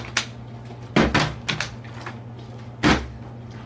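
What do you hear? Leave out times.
Plastic water bottle, partly full of water, flipped and landing on a wooden table: a series of knocks and thuds.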